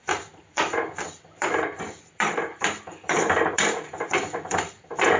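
A spatula stirring sesame seeds as they dry-roast in a hot kadhai and begin to brown. It makes repeated scraping strokes against the pan, roughly one a second, with the seeds rustling.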